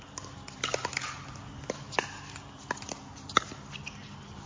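Pickleball paddles striking the hard plastic ball during a rally: a string of sharp pops at uneven spacing, roughly one every half second to second, the loudest about three and a half seconds in, over a low steady hum.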